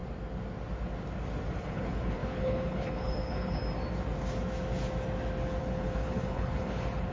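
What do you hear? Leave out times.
Metro train's electric traction motors heard from inside the car as it starts from a station and accelerates.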